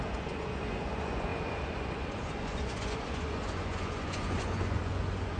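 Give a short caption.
United Boeing 767 jet airliner passing on final approach and touching down, a steady jet engine rumble with a faint high whine that sinks slowly in pitch.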